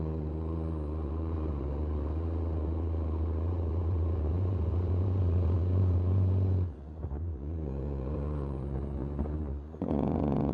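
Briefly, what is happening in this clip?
Loud diesel engine of a Western Star truck heard through its vertical exhaust stack, running steadily.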